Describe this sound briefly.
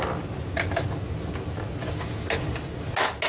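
Plastic rear cover of an LCD monitor being pried off by hand: a few sharp plastic clicks and snaps.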